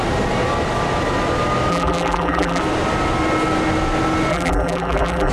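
Tatra T6A5 tram running, heard from inside the car: a steady rumble of wheels and running gear on the rails with a faint whine over it.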